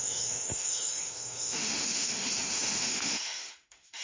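Bench grinder wheel grinding a steel knife blade: a steady hiss over a low motor hum. About one and a half seconds in, it gives way to a rougher rasping noise that stops about three and a half seconds in. Near the end comes a short swish of the knife slicing through paper.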